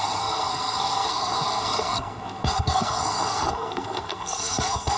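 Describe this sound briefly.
Scuba regulator exhaust heard underwater.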